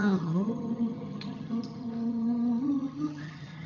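A woman humming one long held note. It dips in pitch just after the start, holds level, and steps up slightly about three seconds in before fading.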